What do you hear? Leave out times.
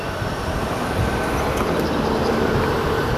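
Two coupled ADL-class diesel multiple units moving slowly through curved trackwork, a steady low rumble of engine and wheels.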